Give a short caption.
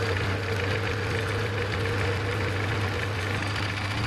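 Metal lathe running under power while single-point screwcutting a thread along a rod held between the chuck and a tailstock centre: a steady motor and gear hum.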